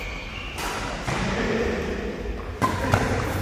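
Badminton rackets striking a shuttlecock during a rally: a few sharp hits, the loudest near the end, echoing in a large hall.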